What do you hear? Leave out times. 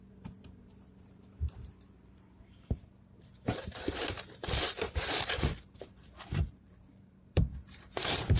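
Handling noise from a phone camera being moved and positioned: three bouts of rustling and scraping with sharp knocks and bumps.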